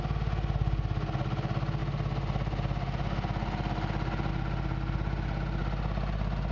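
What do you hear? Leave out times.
Vintage tractor engines running as the tractors drive slowly past.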